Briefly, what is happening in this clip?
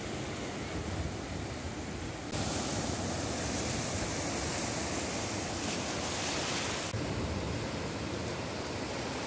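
Ocean surf breaking on a sandy beach.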